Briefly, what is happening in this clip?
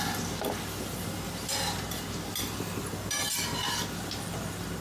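Steel spoon and slotted strainer clinking and scraping against a kadhai while deep-fried onion slices are lifted out of the oil, over a faint sizzle. There are a few sharp clinks.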